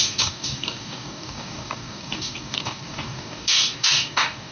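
A pan of quelites stewed with tomato and onion simmering: bubbles burst in irregular sharp pops and crackles, in small clusters.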